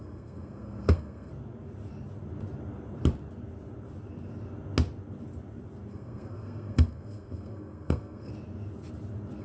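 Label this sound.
dough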